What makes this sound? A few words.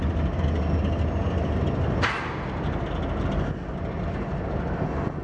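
freight train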